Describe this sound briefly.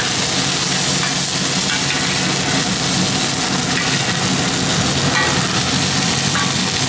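Scrambled egg sizzling steadily in hot oil on a large flat frying pan, stirred with a metal spatula that gives a few light scrapes and taps.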